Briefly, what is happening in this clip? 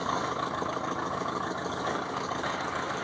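Caterpillar RD4 bulldozer's diesel engine idling steadily, running again after standing for 20 years.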